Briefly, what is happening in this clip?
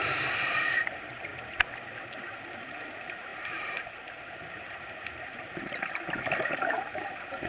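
Scuba diver breathing through a regulator underwater.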